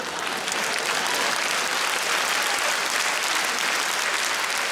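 Theatre audience applauding, a steady patter of many hands clapping that swells a little about half a second in.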